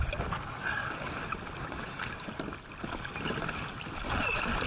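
Kayak paddle strokes splashing in choppy sea water, with water slapping the plastic hull and wind on the microphone; the splashing gets louder about four seconds in.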